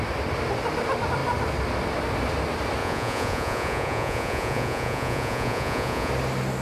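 Cleanroom air shower running: jets of air blowing from the wall nozzles, a loud, steady rush with a faint low hum under it, easing slightly near the end.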